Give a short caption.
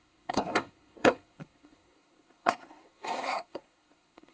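Boker Plus Squail Junior linerlock folding knife being handled.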